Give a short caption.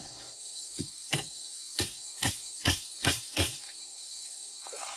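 Insects chirring steadily in a high drone.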